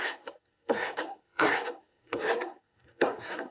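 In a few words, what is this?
knife chopping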